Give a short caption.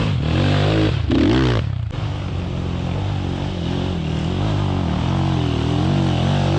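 Enduro dirt bike engine being ridden hard off-road, its pitch repeatedly rising and falling as the throttle is opened and closed.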